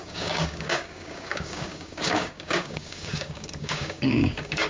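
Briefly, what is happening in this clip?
Irregular clicks, knocks and rustling of Ethernet patch cables being handled, with RJ45 plugs pulled from and pushed into a router's ports.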